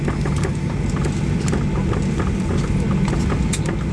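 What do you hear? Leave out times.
Boeing 737-800 heard from the cabin on its landing rollout: a steady rumble of the engines and the wheels rolling on the runway.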